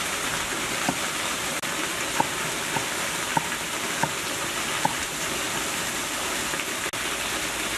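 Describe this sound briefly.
A cleaver slicing galangal on a wooden chopping board.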